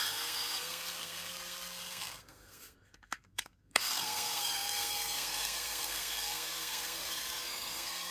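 Cordless electric screwdriver motor whining as it backs the case screws out of a Milwaukee M18 battery: one run of about three seconds, a short pause with a click, then a longer second run.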